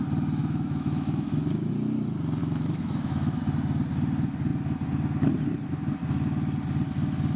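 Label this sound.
motorcycle engine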